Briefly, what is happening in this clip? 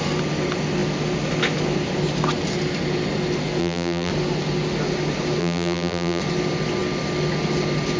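Cabin noise of an Airbus A320 taxiing: the jet engines running at low taxi power with the cabin air, a steady drone with a constant low hum under it.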